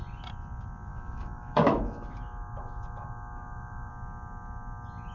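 Steady electrical hum made of several fixed tones, with one sharp knock about one and a half seconds in and a few faint ticks.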